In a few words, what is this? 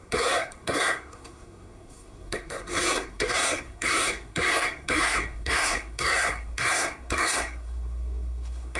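hand file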